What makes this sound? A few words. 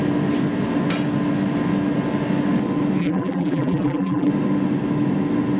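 hammer and forge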